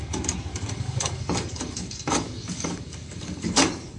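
A pointed steel rod jabbed and twisted through steel wire mesh into a bolt hole in an iron sheet, making irregular metal clicks and knocks, two of them louder, over a steady low hum.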